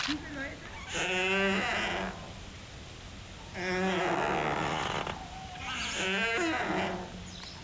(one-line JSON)
{"title": "Groß Neuendorf, Oder", "date": "2011-09-27 13:30:00", "description": "sound of a long swing", "latitude": "52.70", "longitude": "14.41", "altitude": "10", "timezone": "Europe/Berlin"}